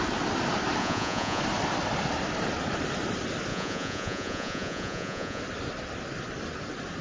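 Floodwater in a creek rushing and churning over the broken edge of a washed-out concrete drive, a steady rushing noise that grows gradually quieter.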